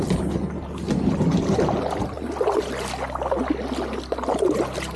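Kayak paddle dipping and splashing in calm water as an inflatable kayak is paddled, with a louder stroke every second or two.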